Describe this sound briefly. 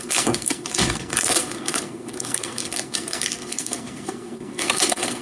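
Foil wrapper of a 2019-20 Panini NBA Hoops basketball card pack crinkling and tearing as it is opened by hand, in several short spells of crackle with quieter gaps between.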